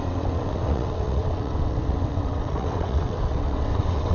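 Yamaha Ténéré 250's single-cylinder engine running steadily as the bike rides along a dirt road, with a low rumble of wind on the handlebar-mounted microphone.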